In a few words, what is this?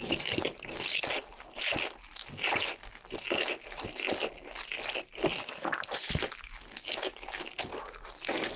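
eating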